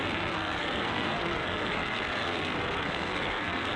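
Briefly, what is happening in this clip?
Onboard sound of a radio-controlled Tiger Moth model biplane in flight: a loud, steady rush of motor, propeller and wind noise on the camera's microphone, with a faint motor tone that drifts up and down with the throttle.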